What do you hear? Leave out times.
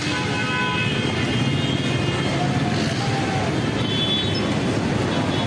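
Jammed street traffic: engines of buses, auto-rickshaws and motorcycles running.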